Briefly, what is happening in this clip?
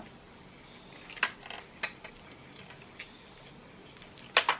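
Two people eating whole rotisserie chickens by hand: scattered small clicks and smacks as the meat is pulled apart and eaten.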